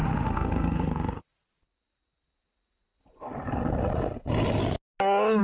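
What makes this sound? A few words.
big cat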